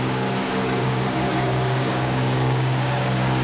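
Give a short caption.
John Deere pulling tractor's diesel engine running flat out under load as it drags the weight sled down the track. The engine note holds at a steady pitch throughout.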